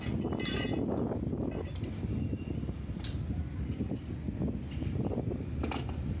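Metal satellite-dish parts, the feed support rods and small brackets, clinking against each other as they are picked up and handled: a few separate clinks, one with a short ring about half a second in. A steady low rumble runs underneath.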